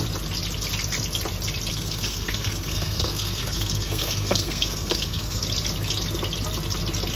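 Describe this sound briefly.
Batter-coated shrimp deep-frying in oil in a stainless steel wok: a steady sizzle.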